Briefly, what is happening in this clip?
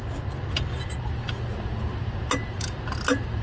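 Hand tools clinking and clicking against metal at irregular intervals while working around a turbocharger in an engine bay, over a steady low hum.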